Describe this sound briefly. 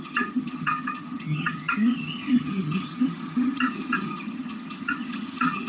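Kitchen utensils clinking against dishes: about a dozen light, sharp clinks at irregular intervals, with a faint low hum underneath.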